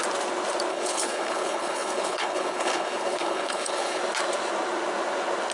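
Camera handling noise: several sharp clicks and taps over a steady background hiss, the loudest two about two seconds apart, as the camera is moved and reframed.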